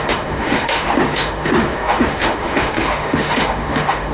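A person chewing a mouthful of beef stew and rice with wet, smacking mouth clicks, about three a second.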